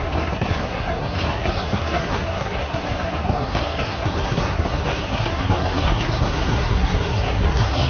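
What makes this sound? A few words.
train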